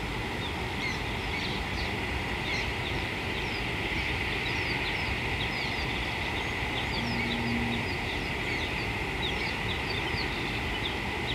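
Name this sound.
birds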